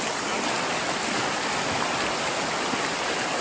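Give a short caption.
Fast-running mountain stream in snowmelt runoff: a steady rush of water close to the microphone.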